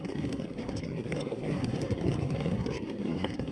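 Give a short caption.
Cyclocross bike's tyres rumbling over a gravel track, with wind on the microphone.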